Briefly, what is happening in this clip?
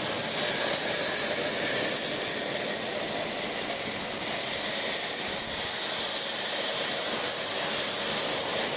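Small RC model jet turbine running on a test stand.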